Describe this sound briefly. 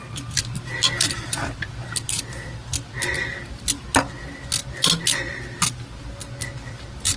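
Irregular metallic clicks and clinks of hand tools on a boat's inboard engine, with a few quick runs of ticks, as hoses and their clamps are worked on. A faint steady low hum lies underneath.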